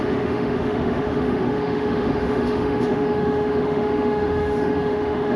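Strong wind blowing over open water, a dense steady rumble with a constant hum running underneath.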